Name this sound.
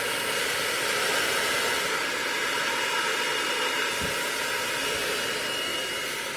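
hair dryer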